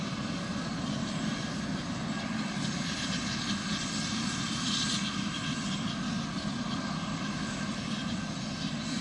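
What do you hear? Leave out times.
Eurocopter AS365 N3+ Dauphin twin-turbine helicopter running on the ground with its main rotor turning: a steady turbine whine over the rotor and engine noise.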